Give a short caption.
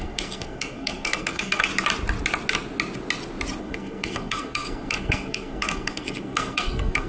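Metal spoon stirring a thick mayonnaise and chilli sauce mix in a plastic bowl.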